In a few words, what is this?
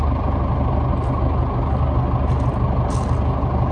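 telehandler engine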